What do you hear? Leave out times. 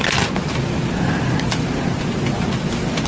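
Hands handling a sheet of stickers and peeling one off: faint crinkling with a few small sharp ticks.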